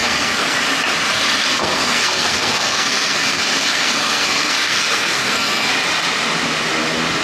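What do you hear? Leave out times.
Sliced longaniza sausage sizzling steadily in hot oil and seasoning in an aluminium caldero, as a wooden spoon stirs it. A few sharp knocks come from the spoon striking the pot.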